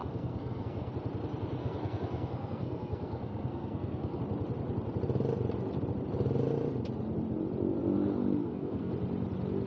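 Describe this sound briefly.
Motorcycle engines running in dense, slow-moving traffic: a steady mix of idling and low-speed engines from the surrounding bikes and cars, with a few short revs.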